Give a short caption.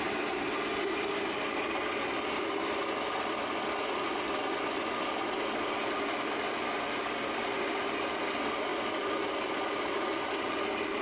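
Ellis 1600 horizontal band saw running without a workpiece: its electric motor and blade drive give a steady mechanical hum and whir.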